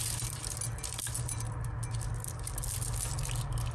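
Beaded and metal costume jewellery clinking and rattling lightly as it is picked up and handled, a string of small light clicks with one sharper click about a second in.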